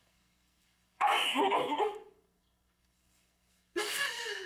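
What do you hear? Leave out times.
A woman sobbing: a series of short crying wails that fall in pitch, broken by gasping breaths.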